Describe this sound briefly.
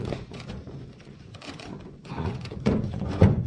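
A pickup truck's plastic light housing being wiggled and worked loose by hand, giving a run of irregular knocks and thunks.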